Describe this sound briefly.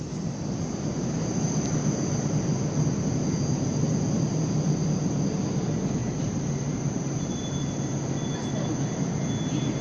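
81-760/761 "Oka" metro train standing at the platform, giving a steady hum with high whining tones and a faint, regular high beeping.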